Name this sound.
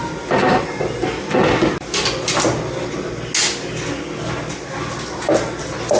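cooking pot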